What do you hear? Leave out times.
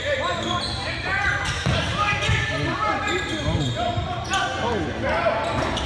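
A basketball bouncing repeatedly on a hardwood gym court during play, mixed with the untranscribed voices of players and spectators in the gym.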